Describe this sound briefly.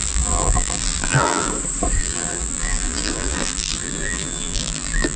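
Forest riverside ambience: a steady high-pitched insect drone.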